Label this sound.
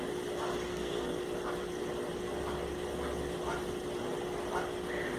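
crochet hook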